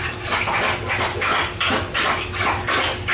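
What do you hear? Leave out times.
A dog lapping water from a bowl.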